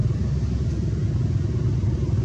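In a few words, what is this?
engine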